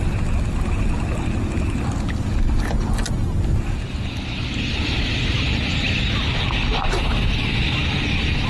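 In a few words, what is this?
wind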